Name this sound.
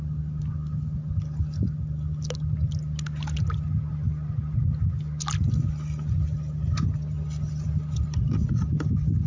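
water splashing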